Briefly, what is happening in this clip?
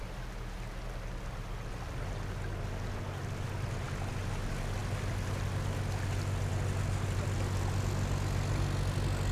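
Narrowboat's diesel engine running steadily while cruising, a low even hum, with water rushing along the hull.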